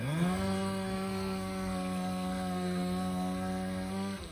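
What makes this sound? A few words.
chainsaw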